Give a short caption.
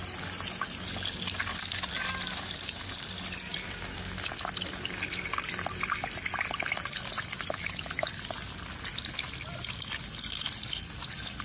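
A thin stream of water trickling over a small plastic toy truck and the hand holding it, with many small drips and splashes.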